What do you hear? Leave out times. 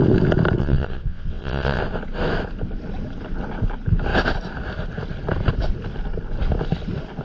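Stand-up paddleboard paddle dipping and pulling through the water, with a few louder splashes, over wind rumbling on the microphone.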